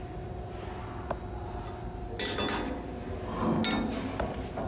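Steel extruder parts clinking together as they are handled: a sharp metallic clink with a brief high ring about halfway through, then two more lighter clinks a second or two later, over a faint steady hum.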